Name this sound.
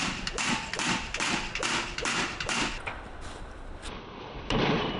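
microwave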